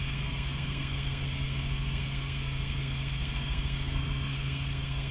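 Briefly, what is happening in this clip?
Robinson R44 helicopter in cruise flight, heard from inside the cabin: the steady drone of its piston engine and main rotor.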